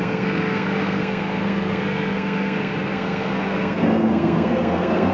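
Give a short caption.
Steady machinery hum over a rushing noise.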